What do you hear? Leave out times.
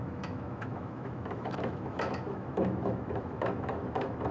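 Scattered light clicks and knocks as the paper roller core is fastened into the metal holders of a DTF film take-up device, over a steady low machine hum.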